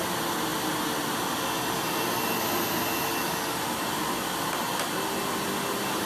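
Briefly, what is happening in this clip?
Cirrus Professional Grade upright vacuum cleaner running on carpet with a steady whir, its motor pitch shifting a little as it is pushed back and forth.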